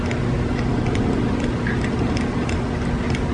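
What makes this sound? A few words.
ticking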